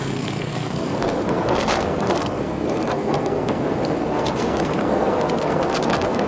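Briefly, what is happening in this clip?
Wind buffeting the microphone over the running engine of a motorbike pulling away and riding through traffic.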